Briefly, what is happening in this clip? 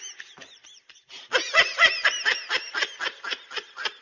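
A person laughing in runs of short, high-pitched bursts. A brief giggle comes first.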